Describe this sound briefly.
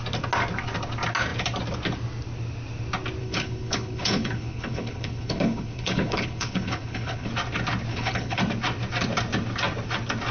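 Metal clicking and ratcheting as fender bolts are fitted and tightened.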